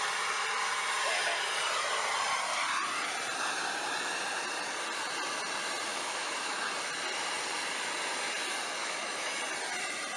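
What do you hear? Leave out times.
Handheld cylinder brazing torch burning with a steady hissing rush of flame while brazing a copper refrigerant line to an AC condenser's service valve.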